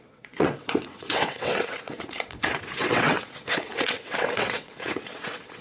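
Clear plastic shrink-wrap being peeled and torn off a small cardboard box, a dense run of crinkling and crackling that starts just under half a second in.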